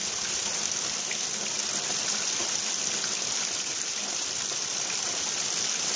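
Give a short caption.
Rain falling steadily, an even, continuous hiss.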